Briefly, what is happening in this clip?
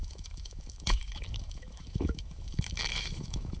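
Underwater sound picked up by the camera: water rushing and gurgling as a diver struggles with an octopus, over a steady low rumble, with scattered sharp clicks and knocks.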